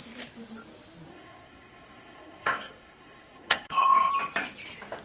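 Steel ladle knocking and scraping against a steel kadai and bowl as egg curry is served. There is a single sharp clink about 2.5 s in, then from about 3.5 s in several knocks with a ringing metal tone.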